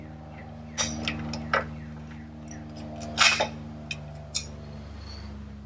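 Sporadic metal clicks and clinks of a ratchet and wrench working the bolts of a motorcycle's license plate bracket, the loudest about three seconds in, over a steady low hum.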